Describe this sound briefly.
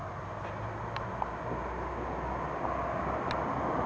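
A road vehicle passing on the mountain road.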